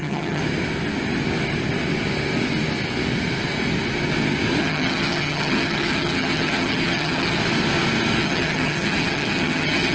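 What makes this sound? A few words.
motocross bike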